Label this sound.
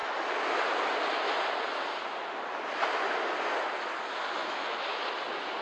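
lake waves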